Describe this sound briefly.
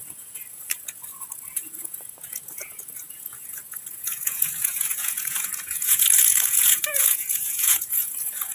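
Dry grass and leaf litter rustling and crunching. First a few scattered light crackles.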